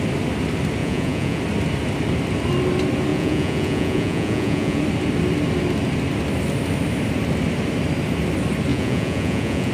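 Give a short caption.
Corn combine harvester running steadily, its row header feeding in standing dry corn stalks: a loud, continuous mechanical noise of engine and harvesting machinery.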